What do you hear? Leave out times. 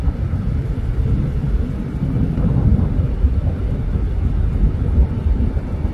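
Low, steady rumble of a distant twin-engine business jet on approach.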